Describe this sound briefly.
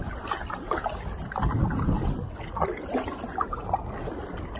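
Kayak paddle strokes splashing and choppy sea water sloshing and gurgling against the kayak's hull.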